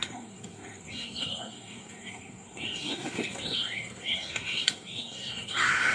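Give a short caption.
A flock of birds calling around house crows feeding.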